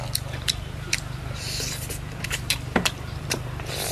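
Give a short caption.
Close-up mouth sounds of someone eating a braised pig's trotter: scattered wet clicks of chewing and lip-smacking.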